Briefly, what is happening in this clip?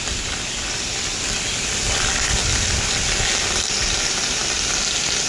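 Outdoor wind ambience: a steady crackly hiss, with low rumbles of wind buffeting the microphone now and then.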